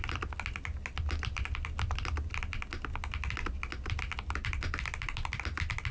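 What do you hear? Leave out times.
Typing on a mechanical keyboard fitted with lubed Holy Panda V1 tactile switches.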